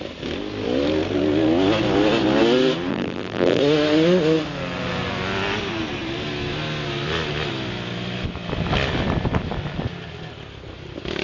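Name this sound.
dirt bike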